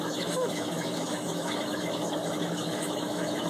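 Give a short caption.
Great Dane puppy whining for attention.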